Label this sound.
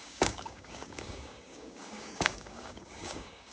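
spade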